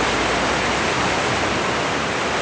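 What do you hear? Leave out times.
The South Fork Yuba River in flood, white water rushing in a steady, dense wash of noise.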